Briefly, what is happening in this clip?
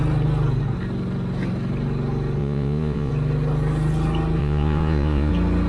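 Engine of a 1984 Cushman three-wheel utility vehicle running as it drives under its own power.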